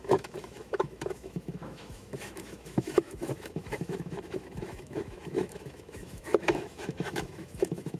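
Irregular taps, clicks and rustles of a cloth-wrapped wiring harness and plastic glove-box trim being handled as the wires are pushed into place.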